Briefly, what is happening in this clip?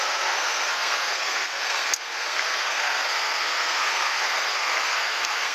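Shallow mountain stream rushing steadily over stones and around the legs of a wading angler.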